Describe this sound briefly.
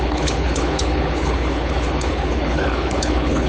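Stainless steel box grater grating butter over a mixing bowl: light, irregular clicks and ticks.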